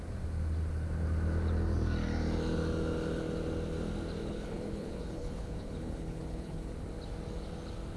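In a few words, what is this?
motor vehicle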